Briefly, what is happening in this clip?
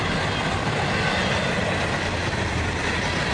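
A CSX manifest freight train's cars rolling past close by: steel wheels running on the rails make a steady, loud noise throughout.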